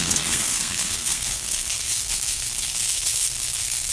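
Steady outdoor hiss over a low rumble, with faint irregular crackles.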